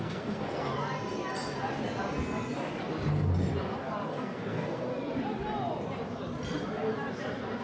Kurhaus Dangast - cafe ambience
Kurhaus Dangast, popular cafe restaurant for weekenders
(Sony PCM D50, Primo EM172)